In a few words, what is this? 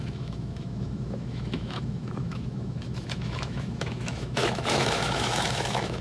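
paper napkin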